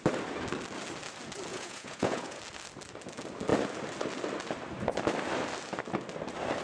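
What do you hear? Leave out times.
Fireworks and firecrackers going off without a pause: a dense string of sharp bangs and crackling pops that overlap one another.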